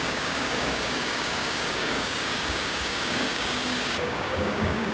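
Steady hiss that cuts off abruptly about four seconds in, giving way to faint room chatter.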